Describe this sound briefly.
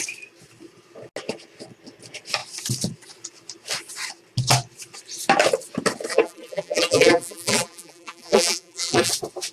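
Handling noise from trading cards, a plastic card holder and a cardboard sign being moved and set down on a table: a string of irregular clicks and light knocks.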